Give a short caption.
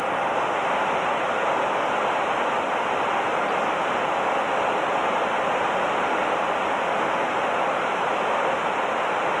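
Steady cabin noise of a KC-135 jet tanker in cruise flight: engine and airflow noise as an even, unchanging hiss.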